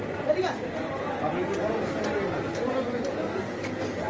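Background chatter of several people talking at once, with a few faint clicks scattered through it.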